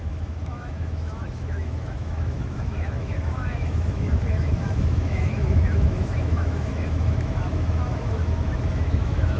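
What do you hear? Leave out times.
Crowd chatter over a low, steady rumble.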